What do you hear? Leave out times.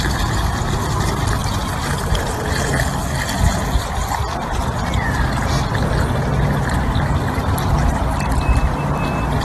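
Water pouring from a plastic jerrycan into a hand-augered hole in soil, a faint steady trickle; the hole is being soaked to saturate the soil before a permeability test.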